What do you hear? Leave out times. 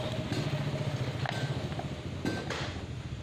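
Stihl MS 381 chainsaw engine idling steadily.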